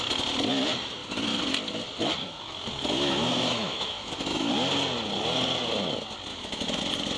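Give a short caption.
Enduro motorcycle engine revving up and down over and over as the bike rides a rough woodland trail.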